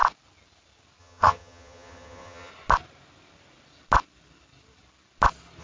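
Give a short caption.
Chess program's piece-move sound.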